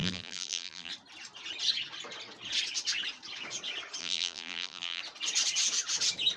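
Many caged budgerigars chirping and warbling in a continuous chatter.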